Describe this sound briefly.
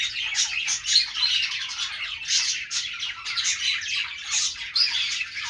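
A flock of budgerigars chattering together: many overlapping chirps, warbles and squawks, without a pause.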